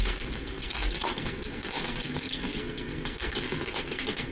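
Foil Yu-Gi-Oh booster pack crinkling as it is torn open by hand and the cards are pulled out: a quick, irregular run of crackles.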